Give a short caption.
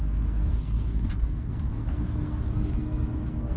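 Wind buffeting the camera microphone: a steady, loud low rumble, with a few faint clicks over it.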